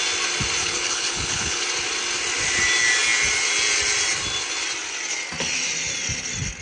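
Cordless angle grinder cutting through a small metal latch rod to length, a steady high whine over the cutting noise. About five and a half seconds in it is switched off and spins down, followed by a few light knocks.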